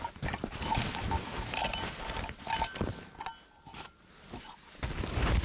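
Gear being rummaged out of a backpack: fabric rustling, clicks and knocks, and a steel mug clinking with short metallic rings in the first half, then louder rustling and handling near the end.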